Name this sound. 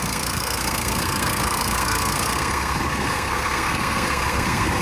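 tractor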